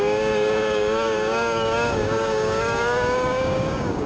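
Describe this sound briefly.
Yamaha R6 inline-four motorcycle engine powering a micro sprint car, heard onboard at racing speed.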